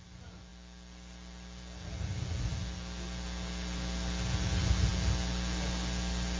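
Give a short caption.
Steady electrical mains hum with hiss, growing steadily louder through the pause.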